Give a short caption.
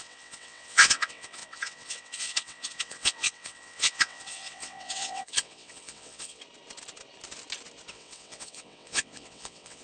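Scattered clicks, knocks and clatter of hand work: bar clamps being tightened on a glued-up slab panel.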